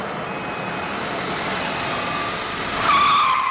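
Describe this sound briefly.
A taxi cab drives in and brakes to a stop.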